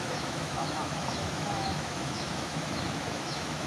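A small bird calling in a run of short, high, falling chirps, about two a second, over a steady background hiss.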